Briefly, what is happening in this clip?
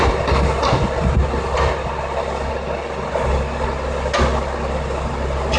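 Bobcat S630 skid-steer loader's diesel engine running under a tree-spade attachment, with occasional sharp metal knocks.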